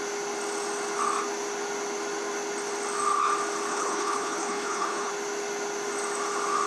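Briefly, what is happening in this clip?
Wood lathe running with a steady hum that starts abruptly, while a small pointed turning tool makes short, intermittent cuts on the thin spinning finial tip of a wooden ornament.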